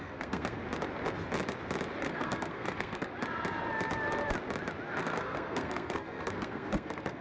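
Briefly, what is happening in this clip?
Fireworks show: a dense, irregular run of crackling pops and bangs from gold crackle shells.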